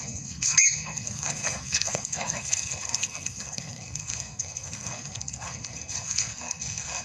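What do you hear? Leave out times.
XL American Bully dogs roughhousing on leaf-covered ground, with scuffling and rustling throughout.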